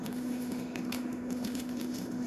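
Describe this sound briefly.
Thin self-adhesive vinyl film being peeled off a contour-cut printed sticker by hand: scattered soft crackles and ticks as the adhesive lets go.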